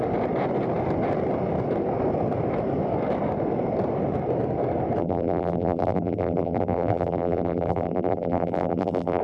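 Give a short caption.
Steady wind rush over the camera microphone of a Ducati motorcycle riding at motorway speed, mixed with engine and road noise.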